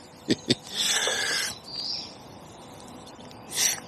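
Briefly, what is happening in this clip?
Songbirds calling.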